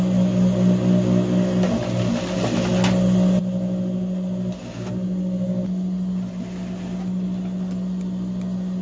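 Industrial sewing machine topstitching denim: the motor hums steadily while the needle runs for the first three and a half seconds or so. Then the stitching stops and only the motor hum remains.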